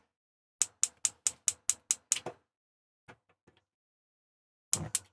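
Burner igniter of a Suburban SDS2 gas cooktop clicking as a burner is lit: a quick, even run of about eight sparks, a few fainter ticks, then two more clicks near the end.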